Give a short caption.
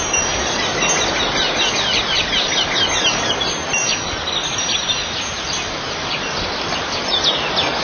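High tinkling chimes ringing continuously, with louder flurries of strikes several times.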